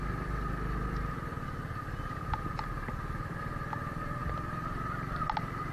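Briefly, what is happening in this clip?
Motorcycle engine running steadily at low speed on a rough, wet dirt road, with a steady hum.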